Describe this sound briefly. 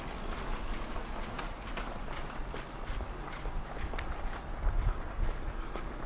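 Footsteps of someone walking on block paving, with short clicks and low thumps at a walking pace over the steady background noise of a quiet town lane.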